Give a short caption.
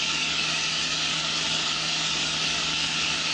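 Ultralight trike's engine and propeller running steadily in flight: an even drone with a loud hiss of rushing air.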